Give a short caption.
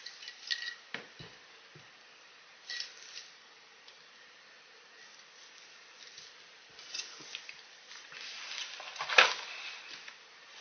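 Scattered light clicks and small metallic taps from handling a fly-tying vise and tools.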